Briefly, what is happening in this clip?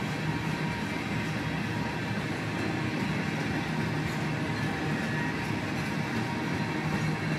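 Freight train of Herzog ballast cars rolling steadily past, with the even noise of steel wheels on rail and faint irregular clicks.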